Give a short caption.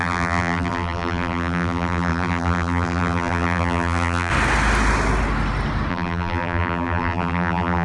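Road traffic: cars and heavier vehicles passing on a city road.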